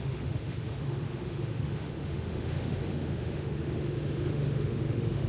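A motor vehicle engine running steadily as a low hum, growing a little louder toward the end.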